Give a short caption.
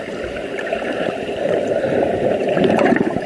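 Underwater sound recorded by a YI 4K action camera in its waterproof housing: a steady gurgling wash of moving water with many small clicks and knocks scattered through it.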